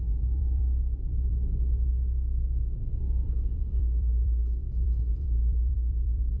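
Mercedes-Benz W124's OM603 straight-six diesel with a straight-piped exhaust, a steady deep rumble heard from inside the cabin while the car drives along.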